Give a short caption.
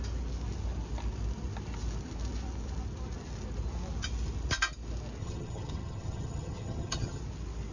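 Pork belly sizzling steadily as it fries on a hot metal cooking surface. Metal utensils stirring and turning the meat make frequent short clicks and scrapes.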